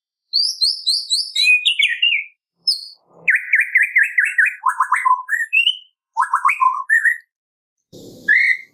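White-rumped shama singing: short phrases of quick repeated whistled notes and clear slurred whistles, with brief pauses between phrases. There is a short rough, noisy sound near the end.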